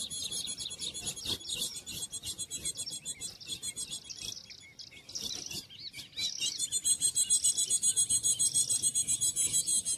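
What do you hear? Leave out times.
Female ultramarine grosbeak (azulão) calling.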